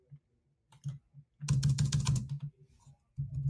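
Typing on a computer keyboard: a few scattered keystrokes, then a quick run of key clicks about one and a half seconds in.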